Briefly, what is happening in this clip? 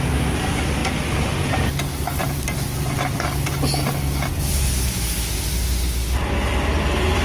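Steady low rumble of road traffic under a frying hiss.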